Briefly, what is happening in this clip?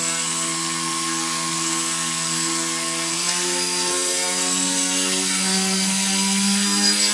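A single brushless quadcopter motor with its propeller, driven by its ESC at about half throttle.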